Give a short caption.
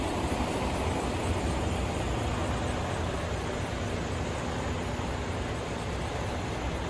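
Diesel engines of heavy dump trucks running, a steady low engine noise with no breaks.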